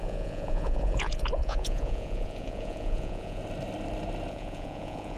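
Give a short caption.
Underwater sound of a boat's engine: a steady low hum of several tones carried through the water.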